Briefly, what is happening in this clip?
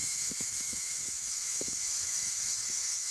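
Toy RC car's small electric motor and gears running flat out, a steady high-pitched whine as it spins donuts. It starts suddenly and cuts off suddenly.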